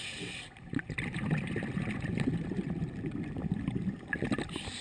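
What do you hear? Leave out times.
Scuba diver breathing through a regulator, heard through the camera's underwater housing.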